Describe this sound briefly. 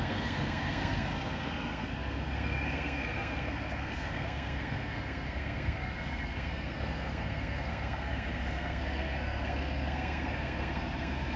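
A 2002 Sterling AT9500 semi truck's Caterpillar C12 six-cylinder diesel engine running steadily.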